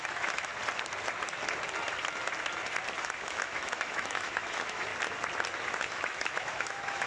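Grandstand crowd applauding: many hands clapping in a dense, steady patter that holds at an even level throughout.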